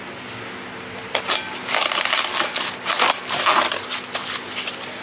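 Plastic wrap crinkling and rustling as a ball of bread dough is wrapped in it. A run of crackly rustles starts about a second in and stops shortly before the end.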